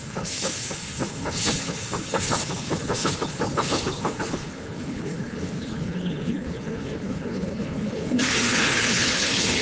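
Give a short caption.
Narrow-gauge steam locomotive at work.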